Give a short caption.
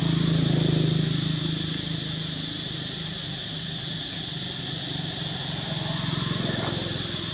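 Steady high-pitched drone of insects.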